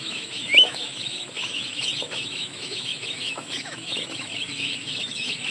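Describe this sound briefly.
Many small birds chirping continuously, a dense chatter of short rising chirps, over a faint steady high-pitched tone.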